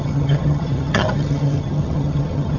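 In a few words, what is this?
mouse click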